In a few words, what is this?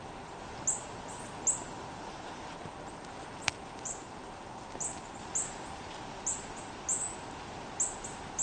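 bird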